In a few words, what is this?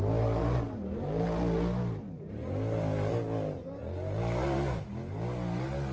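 UTV engine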